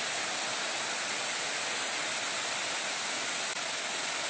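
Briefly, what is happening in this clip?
Metal lathe turning down weld build-up on a crane clutch shaft with a carbide insert tool: a loud steady rushing noise of the machining.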